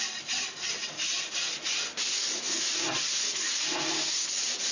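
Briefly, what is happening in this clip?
A wooden hammer handle being sanded.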